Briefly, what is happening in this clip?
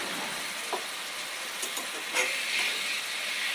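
Tilapia pieces frying in a thick spiced gravy with a steady sizzle, while a metal spatula stirs and turns them, clicking and scraping against the pan about a dozen times.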